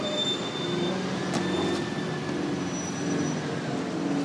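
City street traffic with a heavy vehicle's engine running steadily. Two short sharp knocks come about a second and a half and two seconds in.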